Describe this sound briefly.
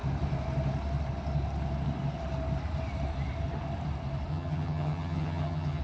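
Motor cruiser's inboard engine running steadily at slow speed, a low rumble with a faint steady hum above it.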